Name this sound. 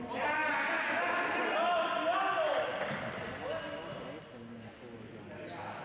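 crowd voices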